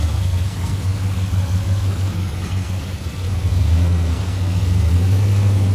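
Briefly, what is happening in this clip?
A vehicle engine revving in repeated surges under load, straining to drag a car that will not run out of a shed.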